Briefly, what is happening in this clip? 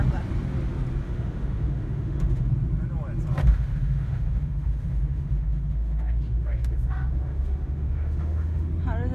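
Rental car's engine and road noise heard from inside the cabin while it is driven hard on a winding road, the engine pitch rising and falling with acceleration and gear changes.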